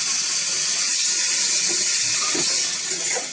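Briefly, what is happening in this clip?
A little water poured into a hot kadai of frying spice paste, hissing and sizzling steadily as it hits the oil and turns to steam.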